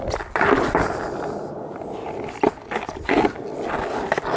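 Freestyle skateboard wheels rolling on a rough car-park surface. About three-quarters of a second in come two sharp clacks of the board in quick succession, the pop and landing of a kickflip trick. Lighter knocks follow as the board rolls away.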